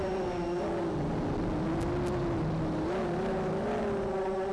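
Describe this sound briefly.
Cobra 2206 brushless motors and 5-inch props of a 250-size FPV racing quadcopter whining in flight, heard from the onboard camera.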